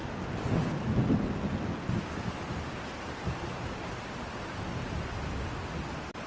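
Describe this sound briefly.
Steady rain hissing.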